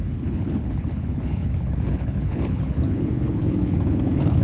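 Quad ATV engines running at low speed as the machines creep along in a line, a steady engine drone with small changes in revs.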